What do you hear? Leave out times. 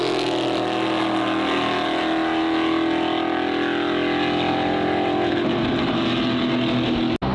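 Several race car engines running hard on the circuit, overlapping, their pitch rising and falling again and again as the cars accelerate, lift and change gear.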